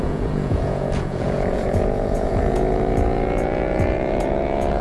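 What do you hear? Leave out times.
Motorcycle engine heard from the rider's seat, accelerating.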